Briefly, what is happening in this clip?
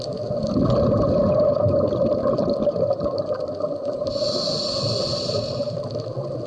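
Scuba regulator breathing heard underwater.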